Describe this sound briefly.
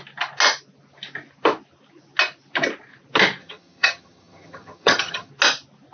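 Sharp plastic clicks and snaps as the blue flip-up caps on the ink tanks of an Epson ET-3760 EcoTank printer are opened one after another.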